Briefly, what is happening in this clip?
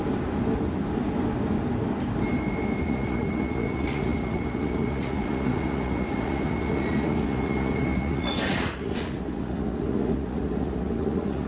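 Inside an X10 electric commuter train standing at the platform: a steady low hum from the train runs throughout.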